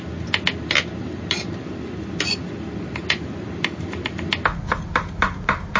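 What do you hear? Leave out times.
Chef's knife mincing garlic on a wooden cutting board.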